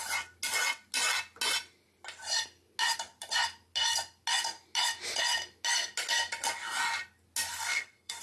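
A spoon scraping the inside of a metal saucepan in quick, uneven strokes, about two a second, each with a light metallic ring. A thick, cream-like cooked hibiscus mixture is being scraped out of the pan.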